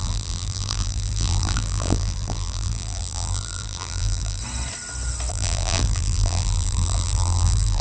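Steady high-pitched insect chirring, with several short animal calls and a few light knocks.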